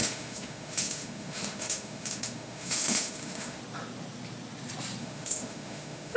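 Small dogs moving about on a hard floor: scattered light clicks and jingles, with one short high-pitched squeak near the end.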